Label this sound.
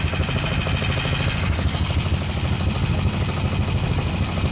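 mud motor engine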